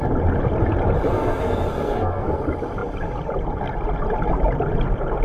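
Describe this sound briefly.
Muffled underwater noise heard through a diving camera.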